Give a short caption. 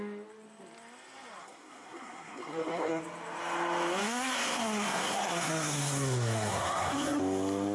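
Ford Puma race car's four-cylinder engine revving hard and backing off again and again as it weaves through a cone slalom, its pitch climbing and falling with each throttle change.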